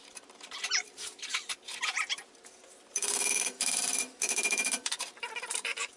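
Seized, rusted rear brake drum on a 1987 VW Vanagon being twisted, rocked and struck with a hammer to break it free: scattered metal knocks and clicks, with two loud stretches of scraping and squealing metal around the middle. The drum is frozen onto the hub.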